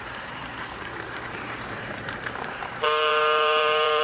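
Model diesel locomotive's built-in sound system sounding its horn: one long, loud, steady multi-tone blast starting about three seconds in, after a stretch of steady running noise.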